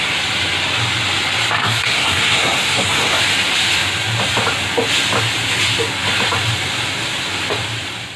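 Grated carrot and greens sizzling in hot oil in a stainless steel kadai while a wooden spatula stirs them. The spatula knocks and scrapes against the pan from about two seconds in. The sound fades out just before the end.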